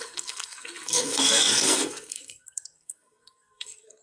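Mutton and yogurt sizzling in an aluminium pressure cooker as they are stirred with a metal slotted spatula, frying on high heat to dry off the yogurt's water. The hiss swells loud about a second in, lasts about a second and a half, then drops away with a few light clicks of the spatula.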